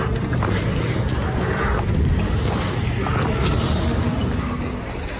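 Steady low outdoor rumble with a few faint short knocks.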